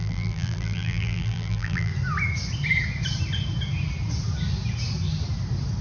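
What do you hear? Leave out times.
Wild birds chirping in scattered bursts of short, quick sweeping notes, over a steady low rumble and a faint, steady high-pitched hum.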